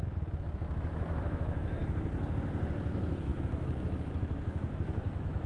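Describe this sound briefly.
Motorcycle engine running in traffic, a loud, rough and uneven exhaust rumble.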